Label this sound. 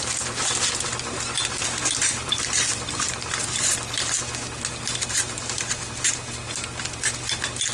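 cooking sounds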